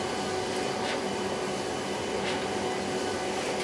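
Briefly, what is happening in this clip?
HP Designjet 5000ps 42-inch large-format inkjet printer running mid-print.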